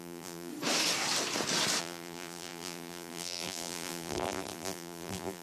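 Footsteps and rustling on a tile floor as a cardboard box is carried to the doorway, with a sharp knock just before four and a half seconds in and a few lighter clicks after it.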